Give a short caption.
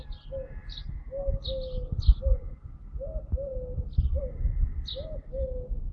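Small birds chirping.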